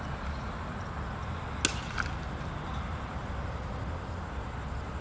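Two sharp cracks, one about two seconds in and one near the end, like a cricket bat striking a ball at the practice nets, over a steady low background rumble.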